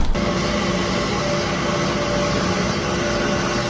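Steady, even mechanical hum with a few faint held tones under it.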